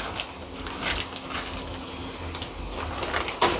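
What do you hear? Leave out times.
Metal ladle clicking and scraping against a kadai as dry instant-noodle cakes are pressed into simmering masala water.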